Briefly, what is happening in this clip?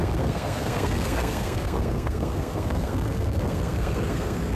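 Strong sea wind buffeting the microphone, a loud, steady rumble, with breaking surf behind it.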